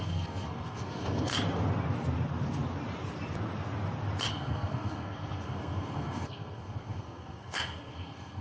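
Three crisp clicks of a 60-degree wedge striking golf balls off grass, about three seconds apart, over a steady low background hum.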